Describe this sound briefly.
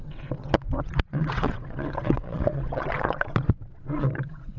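Underwater sound heard through a GoPro's waterproof housing.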